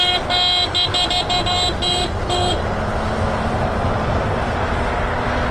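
Camper van horn honking goodbye as the van drives off: two longer toots, then a quick run of short ones, about nine in all over two and a half seconds.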